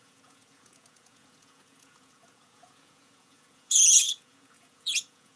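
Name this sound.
budgerigar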